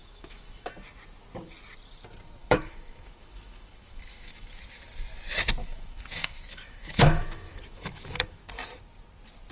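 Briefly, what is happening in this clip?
Hand food preparation: scattered knife clicks and scrapes against fruit and steel bowls.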